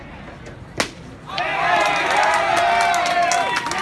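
A pitched baseball smacks into the catcher's mitt about a second in with one sharp pop. Spectators then cheer and yell together, one voice holding a long shout, for the strikeout.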